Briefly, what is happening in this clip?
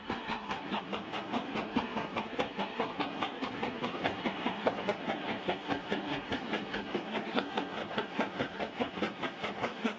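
Steam locomotive working a train.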